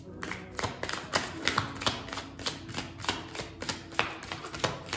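Tarot deck being shuffled by hand: a quick, irregular run of crisp card taps and slaps, about three or four a second.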